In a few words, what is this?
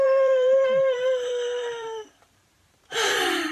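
girl's voice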